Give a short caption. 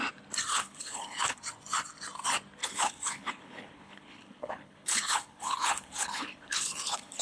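Freezer frost being bitten and chewed.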